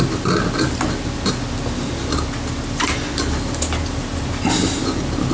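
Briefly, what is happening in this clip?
The back edge of a scalpel scraping old adhesive off the metal base plate of a Kodak Retina IIIS camera body, in short irregular scrapes and clicks.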